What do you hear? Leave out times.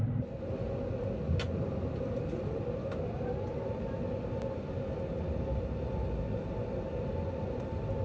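Steady cabin roar of an Airbus A380 on approach, heard from a window seat over the wing: engine and airflow noise with a steady hum.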